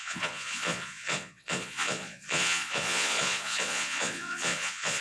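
Dry sugarcane leaves crackling and crunching: a run of sharp, irregular clicks.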